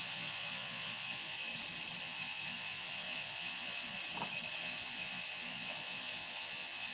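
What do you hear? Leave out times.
Sawmill band saw running with a steady high whine, its blade cutting into a log several times.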